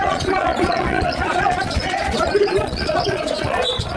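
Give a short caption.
A basketball bouncing on the sports-hall floor during live play, with indistinct voices of players and spectators and the hall's reverberation.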